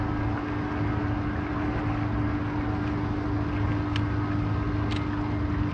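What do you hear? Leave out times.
Steady hum of a bass boat's bow-mounted electric trolling motor running, holding one even tone.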